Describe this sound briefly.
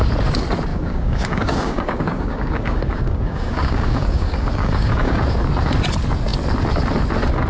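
Wind buffeting the microphone over a steady low rumble of a mountain bike rolling along a trail, with scattered sharp clicks and rattles from the bike.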